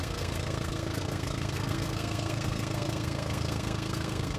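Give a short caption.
Engine of a motorized outrigger bangka running steadily while the boat moves, with a fast, even chugging beat.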